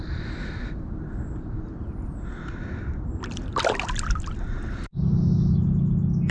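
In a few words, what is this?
birds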